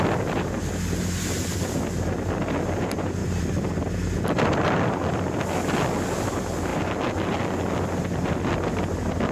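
Strong gusting wind buffeting the microphone, over the steady low drone of the ship's engine and waves washing against the hull.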